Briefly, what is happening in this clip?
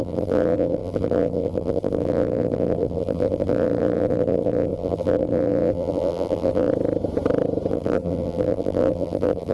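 Honda dirt bike's engine running at a fairly steady speed while the bike is ridden, with many sharp clattering knocks over the engine note.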